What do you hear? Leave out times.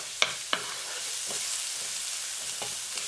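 Chopped red onion and garlic sizzling in oil in a nonstick frying pan, with a steady hiss, while a wooden spatula stirs them, scraping and knocking against the pan in irregular clicks.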